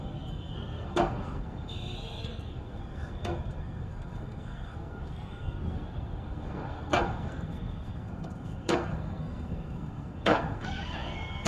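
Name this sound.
wooden knocks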